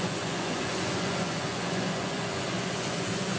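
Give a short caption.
A MIDAS 300 dry separation table running, giving a steady machine hum with a hiss over it as granulated copper moves across and pours off its deck. It starts suddenly and stays even.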